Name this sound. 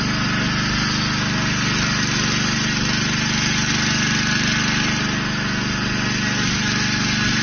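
walking tractor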